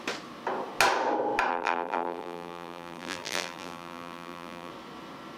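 Sharp metallic knocks and clatter on a steel chassis part: a quick cluster about half a second in with a short ring after the loudest, then two more a little before the middle.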